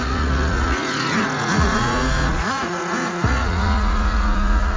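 Small nitro engine of a 1/10-scale HSP 94155 short course RC truck revving high as the truck drives past, its pitch rising and falling with the throttle.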